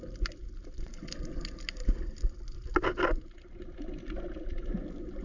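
Muffled water sloshing and gurgling picked up by a camera held underwater, with scattered faint clicks and a brief louder burst about two and a half seconds in.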